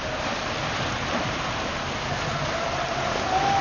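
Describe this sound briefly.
Steady outdoor wind and water noise at the waterfront, with faint voices in the background.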